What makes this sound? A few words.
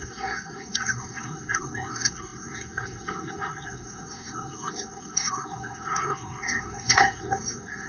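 ambience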